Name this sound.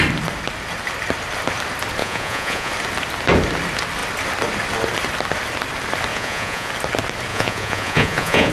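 hammer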